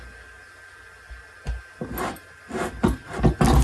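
A steel ring stretcher/reducer press being handled and worked: a few irregular knocks and clunks starting about a second in, the loudest near the end.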